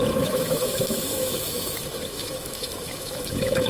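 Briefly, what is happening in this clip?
Scuba diver breathing through a regulator underwater: a hiss on each inhale.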